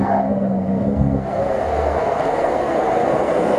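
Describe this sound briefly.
Off-road SUV engine revving hard as its wheels spin in a deep mud pit, revs rising and held high several times with dips between, over the churn of mud and water thrown by the tyres.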